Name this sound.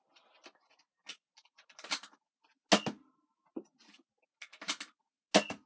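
toy dart gun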